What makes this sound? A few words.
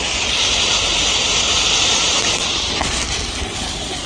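firework fountain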